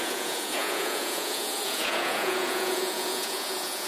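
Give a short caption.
Large CNC lathe turning a steel roll: a steady machine hum with a few held tones over metal-cutting and shop noise.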